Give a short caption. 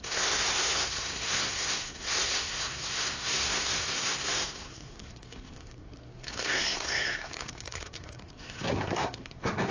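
Plastic carrier bag crinkling and rustling as it is handled and opened, in two long stretches.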